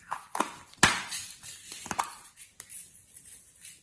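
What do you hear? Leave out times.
Small hard-plastic cases handled and pried open by hand: irregular clicks, taps and short scrapes of plastic, with quiet gaps between.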